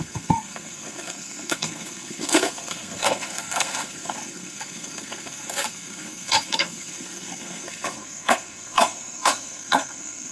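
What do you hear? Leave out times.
Machete blade chopping into green bamboo poles: sharp strikes in quick runs of four or five, with pauses between. A steady high insect buzz underneath.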